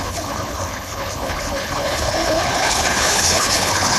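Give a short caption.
Radio-controlled speedboat's motor running out on the water: a steady whine that wavers up and down in pitch as the boat changes speed.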